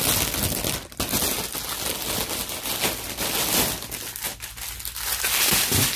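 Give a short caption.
Plastic packaging crinkling as a bag of diamond painting drills is opened and the small plastic drill bags inside are handled, in irregular crackles throughout.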